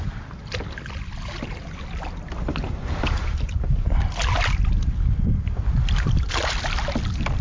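Wind rumbling on the microphone over water, with several splashes at the kayak's side in the second half as a hand reaches into the sea to grab a hooked fish.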